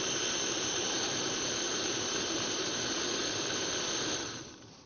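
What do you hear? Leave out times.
Electric countertop blender running steadily as it blends fruit juice.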